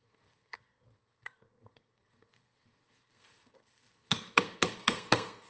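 A hammer tapping a punch to drive a pin out of the cast-iron frog of a Stanley Bedrock 604-1/2 hand plane: a few faint handling clicks, then about two-thirds of the way in five quick, sharp taps about four a second, and two more just before the end.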